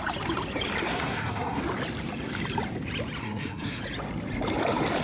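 Water sloshing and trickling in a steady, uneven wash, with a brief louder splash-like sound near the end.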